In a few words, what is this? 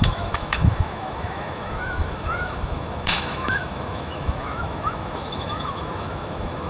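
rifle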